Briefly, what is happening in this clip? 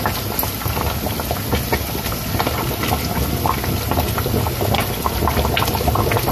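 Tomato-based fish and vegetable stew bubbling steadily in a pot, a continuous crackle of small popping bubbles.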